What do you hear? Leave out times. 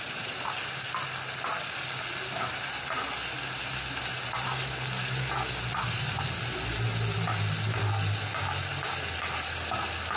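Chopped onions sizzling in ghee in a pan while they brown, stirred with a spatula that scrapes and clicks against the pan at irregular moments over the steady frying hiss.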